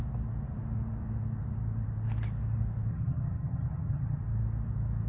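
Diesel locomotive idling, a steady low hum, with two brief sharp clicks about half a second and two seconds in.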